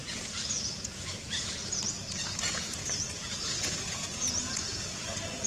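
Outdoor ambience: a short, high, dipping call repeats about once a second over a low background rumble, with a few faint clicks.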